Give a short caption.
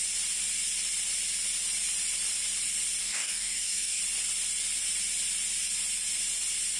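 Paint spray gun on a long extension wand spraying paint onto a steel ship hull: a steady, loud hiss.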